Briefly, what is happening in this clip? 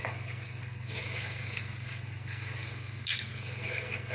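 A hand tossing a dry poha snack mix of flattened rice flakes and peanuts around an aluminium pot: repeated dry rustling and rattling scoops against the metal, over a steady low hum.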